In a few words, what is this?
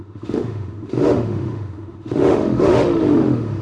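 pit bike engine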